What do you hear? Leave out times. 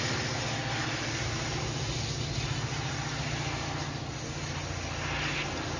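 Diesel locomotive engine working at the tail of a departing passenger train.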